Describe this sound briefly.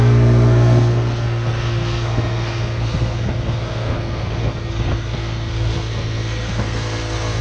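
Motorboat engine running at a steady pace with a low, even hum, over a rushing noise of water and wind.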